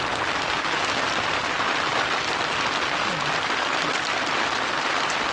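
Steady, dense crackling hiss, with a short faint voice about three and a half seconds in.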